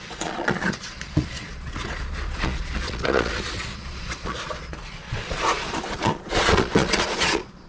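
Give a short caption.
Cardboard box being opened and unpacked by hand: irregular scrapes, rustles and bumps of cardboard flaps and packing material.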